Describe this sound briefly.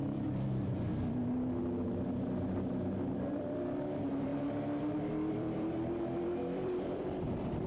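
Late model stock car's V8 racing engine heard from inside the cockpit, at full throttle lap after lap.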